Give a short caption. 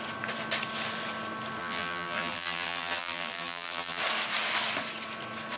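Wooden chopsticks clicking and tapping against ceramic plates and a bowl as shredded vegetables and shrimp are picked up and tossed with flour, over a steady background hum.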